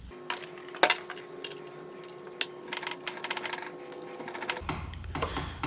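Locking pliers clicking and clinking against a metal vise part as they are handled and clamped onto it: a run of sharp clicks and light knocks, two louder ones about a second and a half and two and a half seconds in, with a few softer knocks near the end.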